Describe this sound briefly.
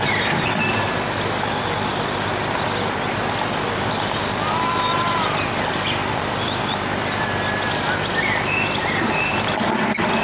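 Common swift shuffling in its wooden nestbox: scratches and taps of claws and nest material against the wood.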